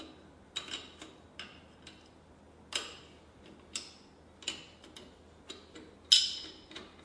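Hand wrench clicking and clinking on the ATV's parking-brake adjuster nut as it is turned in to take up slack in the brake: about a dozen sharp metallic clicks at uneven intervals, the loudest about six seconds in.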